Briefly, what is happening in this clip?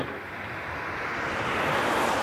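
Heavy diesel engines of a Volvo FH tipper truck and a wheel loader running steadily at a gravel dump, with scattered clicks and clanks.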